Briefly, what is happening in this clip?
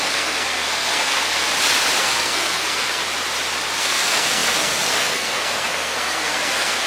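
Ocean surf breaking on rocks and washing into a rocky tide pool.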